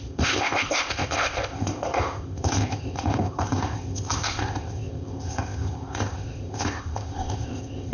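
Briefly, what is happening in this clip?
Metal kitchen tongs clicking together and tapping against a plastic container while tossing cut okra in a wet coating.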